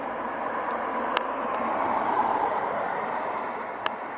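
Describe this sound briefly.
A car passing on the road.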